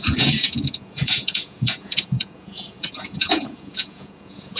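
Irregular small clicks and taps as a bolt and spring are handled and fitted through a 3D printer's metal heat bed, the sharpest click about a second in.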